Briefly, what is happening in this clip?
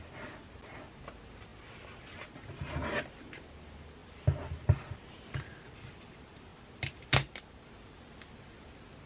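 Hands handling a boxed iPad Pro's cardboard box on a table.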